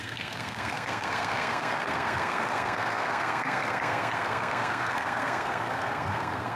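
Audience applauding: the clapping starts just after the sentence ends, swells for a few seconds and slowly dies away.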